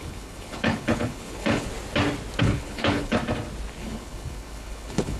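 A quick, uneven run of sharp wooden knocks and clacks, about two a second for a few seconds, some with a short hollow ring. Two faint clicks follow near the end.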